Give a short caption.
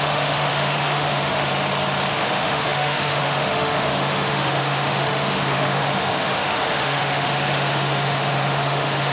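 Modified pulling tractor's multiple supercharged engines idling steadily.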